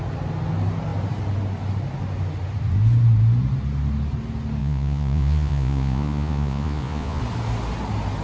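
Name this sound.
motor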